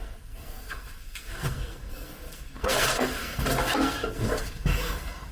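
Footsteps and handling bumps, with a loud scrape and knock about two and a half seconds in as a door is pushed open, and short creaks just after.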